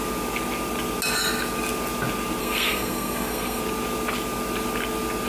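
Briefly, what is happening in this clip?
Metal fork scraping and clinking on a ceramic plate while scooping up corned beef hash.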